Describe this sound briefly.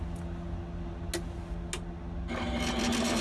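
A few sharp clicks as the lathe's chip guard is swung shut.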